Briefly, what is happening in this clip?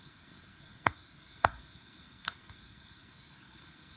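Seal-carving knife chipping and cutting into the face of a seal, giving sparse sharp clicks and small scrapes at uneven intervals, about a dozen in all.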